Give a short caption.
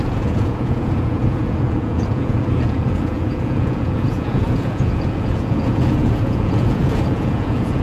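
Steady engine and road noise of a moving vehicle, heard from inside the cabin.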